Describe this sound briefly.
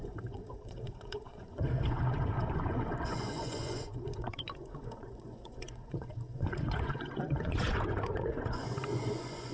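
Scuba diver breathing underwater through an Atomic regulator: a short hiss on each inhale.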